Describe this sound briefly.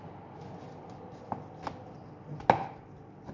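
Chef's knife cutting raw chicken breast into strips on a cutting board.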